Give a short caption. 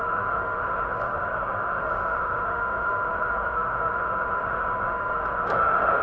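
Jesan PRO8000 CB receiver's audio output: a steady 1 kHz test tone from a weak signal-generator signal, half buried in receiver hiss, while the IF coils are peaked for best SINAD sensitivity.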